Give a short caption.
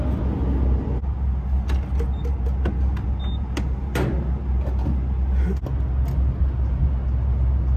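Gas-pump refuelling sounds: a steady low hum runs throughout, under a scatter of sharp clicks and knocks from the pump and nozzle being handled, with a couple of short high beeps from the pump's keypad.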